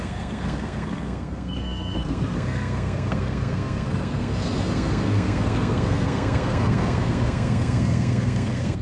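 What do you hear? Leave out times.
Boat outboard motor running slowly at idle, a steady low hum, with water lapping around the hull.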